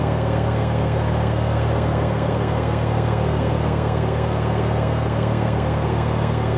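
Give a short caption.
Narrowboat's diesel engine running steadily at low revs.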